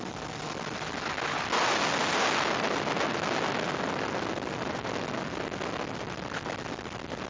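Road and wind noise from a car travelling at highway speed, with wind buffeting the microphone. About one and a half seconds in, a louder rush starts suddenly and then slowly fades.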